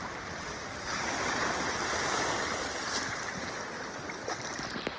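Shallow sea surf washing and sloshing around a camera held at the water's surface, a steady dense rush of water, with one sharp tap about five seconds in.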